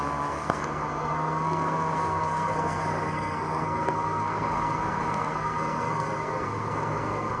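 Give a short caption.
Snowmobile engine running steadily while towing a snowboarder on a rope, a steady high whine over the lower engine note.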